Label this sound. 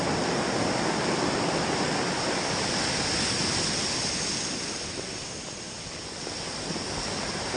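surf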